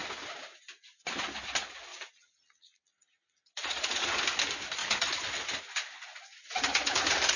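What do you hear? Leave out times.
Domestic pigeons cooing inside a small loft. Loud noisy stretches cut in and out abruptly, with several short silent gaps between them.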